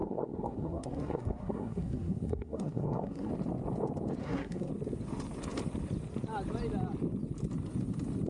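Wind buffeting the microphone of a camera on a mountain biker riding fast down a dirt track. Under it are the rumble of the tyres on the dirt and frequent rattles and knocks from the bike over the bumps.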